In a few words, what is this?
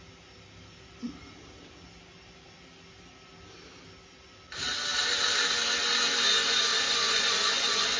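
cordless screwdriver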